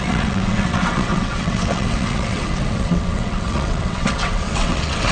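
Van driving slowly over a muddy yard, heard from inside the cab: a steady low engine and road drone.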